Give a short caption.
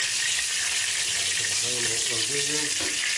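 Boiled lagman noodles frying in hot melted butter in a kazan, a steady sizzle.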